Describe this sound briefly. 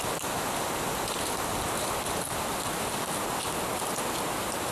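Dry twigs and leaves crackling over a steady outdoor hiss.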